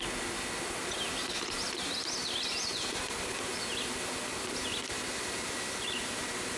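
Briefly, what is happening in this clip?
Outdoor ambience: birds chirp now and then over a steady hum and hiss, broken by a few sharp knocks.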